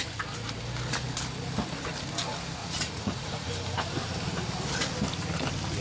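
A small engine running steadily at idle, a low drone with a fast even pulse, with scattered sharp clicks over it.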